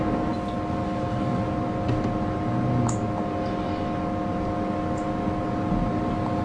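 Room tone: a steady hiss with a faint constant hum, broken by a couple of faint clicks about one and a half and two and a half seconds in.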